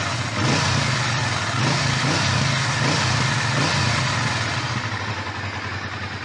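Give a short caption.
Honda NTV650 Revere's V-twin engine running at idle.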